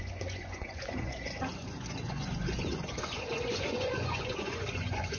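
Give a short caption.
A thin stream of water pouring from a plastic pipe into standing water, a steady trickle and splash.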